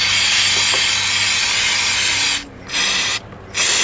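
Aerosol can of brake cleaner spraying onto a motorcycle brake caliper to clean it: a long hiss, a brief pause, a short burst, another pause, then a long hiss again.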